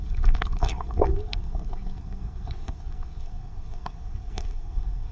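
Lake water splashing and sloshing around a largemouth bass held by the lip as it is lowered in for release. Then the muffled, low sound of the camera underwater, with a few faint clicks.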